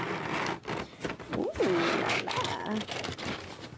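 Cardboard shipping box being opened by hand: the board and its flaps scraping and rustling, with small knocks as it is handled.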